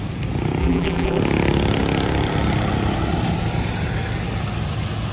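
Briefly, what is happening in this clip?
A Nissan Navara pickup truck drives past on a wet road.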